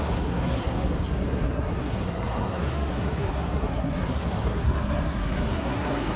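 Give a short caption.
Steady low rumble of city street traffic, with a faint high whine that comes and goes.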